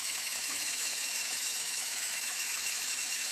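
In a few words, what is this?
hand mixer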